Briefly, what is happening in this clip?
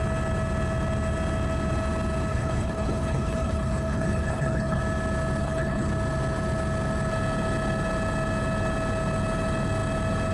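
Helicopter heard from on board in flight: a steady engine whine over the fast low beat of the rotor, running evenly.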